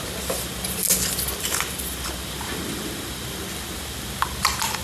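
A few faint, sharp clicks and taps from handling a small glass nail polish bottle and its screw cap with brush: one about a second in and a quick cluster of two or three near the end, over a low steady hum.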